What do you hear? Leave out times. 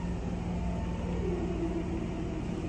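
An electric commuter train creeping slowly up to couple to a standing train.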